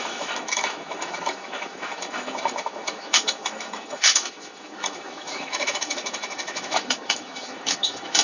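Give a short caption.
Hand assembly of a metal-and-plastic angle grinder stand: scattered clicks and knocks of parts being fitted and set down.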